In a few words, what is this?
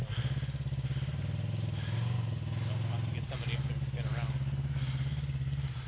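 UTV engine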